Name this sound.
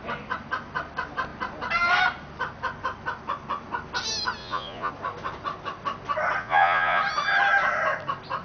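chicken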